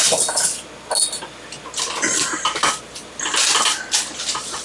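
Plastic bag crinkling as the metal parts of a third-hand soldering stand are unwrapped, in several bursts, with a few light metallic clicks as the chrome clips and arms are set down on a work mat.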